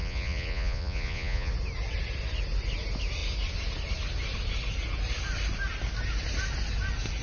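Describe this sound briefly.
Sugarcane leaves rustling and brushing against the phone as it moves through the cane, over a steady high-pitched drone.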